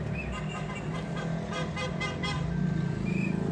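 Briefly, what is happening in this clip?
Steady low rumble of a car driving, heard from inside the cabin.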